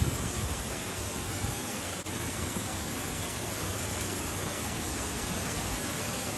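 Steady outdoor rushing noise with uneven low rumbling, typical of wind buffeting the microphone.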